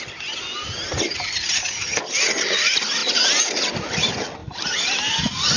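Radio-controlled monster truck's motor whining, the pitch gliding up and down again and again as the truck speeds up and slows while driving.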